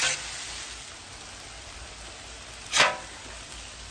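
Ribeye steak sizzling steadily on a Blackstone flat-top griddle. About three seconds in comes a short, sharp scrape of a metal spatula on the steel top as the steak is turned, with a smaller scrape at the start.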